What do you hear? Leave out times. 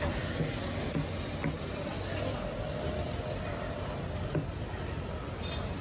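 Steady low rumble of road traffic and outdoor background noise.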